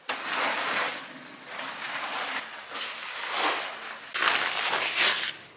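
A duvet rustling and swishing as it is shaken out and spread over a bed, in about four long swishes.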